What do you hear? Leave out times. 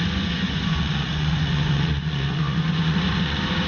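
Dodge Neon race car's four-cylinder engine running hard at racing speed, heard from inside the car.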